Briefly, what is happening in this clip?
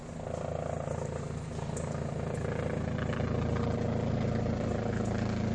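Eurocopter EC145 helicopter approaching and landing, its turbine and rotor growing steadily louder with an even rotor beat.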